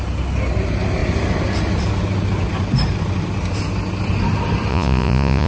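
Diesel engine of a Komatsu D20A bulldozer running steadily, with a single click about two and a half seconds in.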